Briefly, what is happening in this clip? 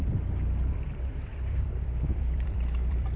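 Fishing boat's engine idling with a steady low drone, with wind buffeting the microphone. A few light clicks come through now and then.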